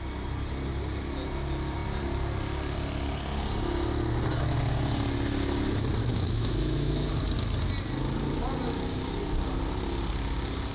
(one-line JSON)
{"title": "Nangan Township, Taiwan - In the Street", "date": "2014-10-14 15:49:00", "description": "In the Street, small village", "latitude": "26.16", "longitude": "119.95", "altitude": "9", "timezone": "Asia/Taipei"}